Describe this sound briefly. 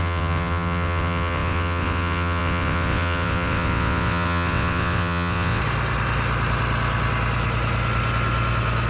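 Caterpillar D3C LGP Hystat crawler dozer's diesel engine idling steadily.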